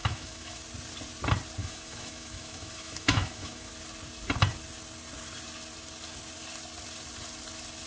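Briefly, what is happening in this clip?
Diced carrots and onion frying in oil with tomato paste in a granite-coated pot, a steady faint sizzle.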